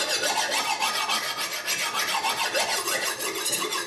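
Kitchen knife blade stroked quickly back and forth along a honing rod in short strokes, section by section along the edge: a rapid, steady metallic scraping.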